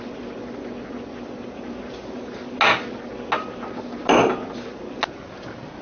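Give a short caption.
Things being handled and set down on a bathroom counter.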